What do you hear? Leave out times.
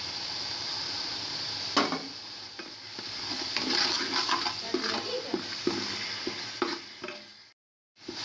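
Oil sizzling steadily as onions and whole spices fry in a pot.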